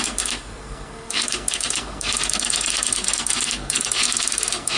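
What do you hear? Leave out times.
BMW E46 (M54) fuel injector on a bench rail clicking rapidly as its solenoid is pulsed, spraying cleaning fluid into a cup.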